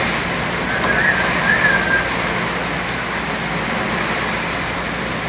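Heavy rain falling steadily on dense trees and foliage, a constant hiss. About half a second in, a brief faint wavering high tone sounds over it for a little over a second.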